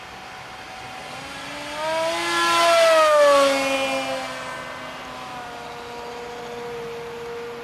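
The electric motor and propeller of the LR-1 Racing Devil RC racing plane whining as it makes a fast pass at about 150 km/h. The whine swells and is loudest about three seconds in, then drops in pitch as the plane passes and flies off, settling to a steady fainter whine.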